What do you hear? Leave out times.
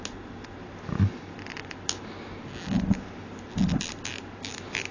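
A plastic collectible action figure and its small parts being handled: scattered light clicks and scrapes, with a few soft low bumps.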